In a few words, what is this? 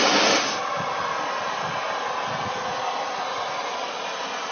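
steam locomotive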